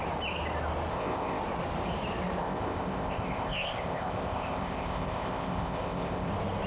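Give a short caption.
Outdoor ambience of a steady low rumble with a thin, constant high insect drone, and scattered brief bird chirps.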